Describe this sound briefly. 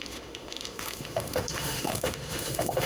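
Wooden spoon stirring thick, sticky wheat-and-ghee halwa in an enamelled cast-iron pot.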